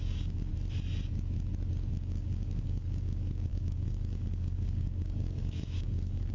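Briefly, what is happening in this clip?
Light aircraft's piston engine and propeller running with a steady drone during the climb, heard from inside the cockpit.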